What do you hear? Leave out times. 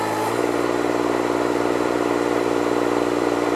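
Terex TC16 mini excavator's diesel engine running steadily.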